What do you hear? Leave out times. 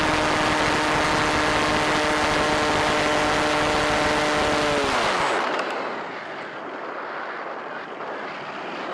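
Electric motor and propeller of a Multiplex EasyGlider Pro RC glider, heard from on board, running with a steady whine.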